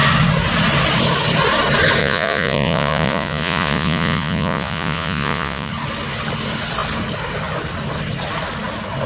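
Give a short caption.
Wind on the microphone over harbour water.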